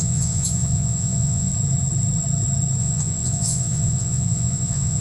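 Steady low droning hum with a constant high-pitched whine above it, and two faint clicks, about half a second in and near three and a half seconds in.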